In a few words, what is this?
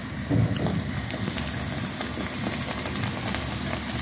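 frying oil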